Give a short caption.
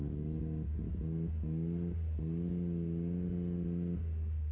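Off-road vehicle engine running steadily along a rough dirt trail.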